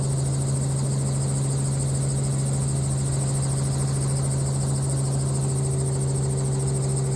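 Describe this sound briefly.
Helicopter engine and rotor running steadily, heard inside the cabin: a loud, even drone with a strong low tone and a thin high whine above it.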